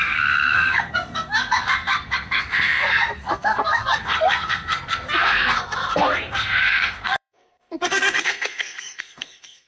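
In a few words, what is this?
laughter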